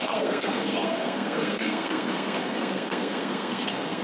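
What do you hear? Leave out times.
Fingers mixing rice and a soft vegetable paste on a stainless steel plate while eating by hand, with scattered small clicks and taps against the plate and soft wet squishing.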